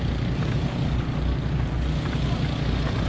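Go-kart engine idling with a steady low rumble while the kart creeps forward, heard from onboard the kart.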